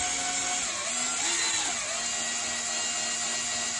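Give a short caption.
Cordless drill-driver running steadily as it drives a dog-leg clamp screw to secure an in-wall subwoofer in plasterboard.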